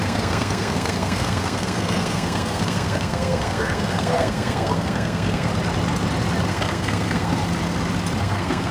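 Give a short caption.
Antique farm tractors driving slowly past one after another, their engines running steadily at low speed, with a crowd talking in the background.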